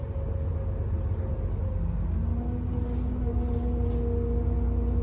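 Interior of an Alexander Dennis Enviro400 double-decker bus on the move: a steady low engine and drivetrain rumble, with a steady whine setting in about two seconds in.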